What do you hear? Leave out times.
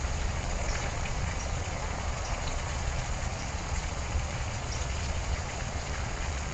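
Steady hiss over a low rumble, with faint scattered ticks.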